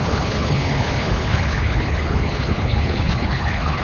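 Large farm tractors' diesel engines running steadily as they drive slowly past one after another, a dense low rumble with no breaks.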